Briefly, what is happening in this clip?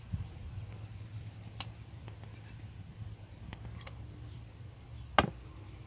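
Knife and pliers working on a wooden board while a stingray is skinned: scattered sharp knocks and clicks of the metal tools against the wood.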